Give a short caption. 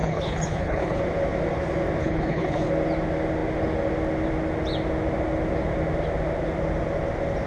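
Wild songbirds giving short, high chirps scattered throughout, over a steady low rumble.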